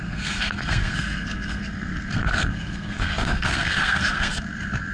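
1962 Corvette's 327 V8 running steadily. Over it, two sharp clicks about a second in, then rustling and rubbing as a hand handles the camera close to the microphone.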